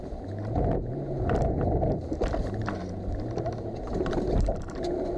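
Off-road vehicle engine running under load, its revs rising and falling as it drives over a rough, rutted mud track, with repeated knocks and clatter from the body and suspension.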